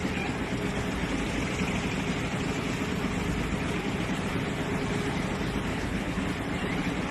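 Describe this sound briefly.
A boat engine running steadily at one constant speed, with water churning in the fish tank.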